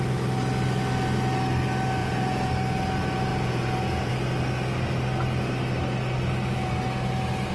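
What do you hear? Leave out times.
Massey Ferguson 1736 tractor's three-cylinder diesel engine running steadily under load, driving a front-mounted, shaft-driven two-stage snow blower as it chews into snow and throws it out the chute.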